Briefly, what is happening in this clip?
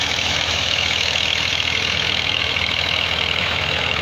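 Tractor-powered wheat thresher running at work: a loud, steady mechanical drone of the tractor engine under the rushing rattle of the threshing machine as it threshes wheat.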